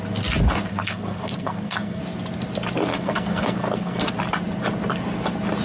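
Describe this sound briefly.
Close-miked chewing and crunching of a green lettuce salad with cheese and cherry tomatoes, with irregular crisp crunches and a fork clinking and scraping in a glass bowl now and then. A steady low hum runs underneath.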